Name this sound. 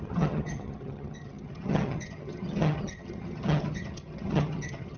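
machine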